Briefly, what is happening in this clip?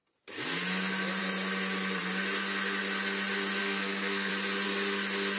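Electric mixer grinder grinding rice into flour.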